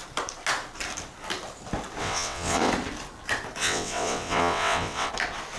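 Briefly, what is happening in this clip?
Cardboard box being torn open by hand: scattered crackles, scrapes and clicks of cardboard and tape.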